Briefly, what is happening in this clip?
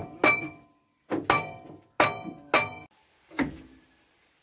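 Sharp metal-on-metal knocks with a ringing clink, coming in quick groups of two or three.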